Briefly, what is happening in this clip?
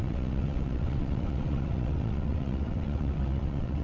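Car driving along a highway: steady low road and engine rumble with no changes.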